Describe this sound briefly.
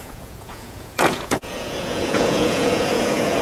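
The head of a Woodland Mills HM-126 portable band sawmill is pushed by hand along its steel track.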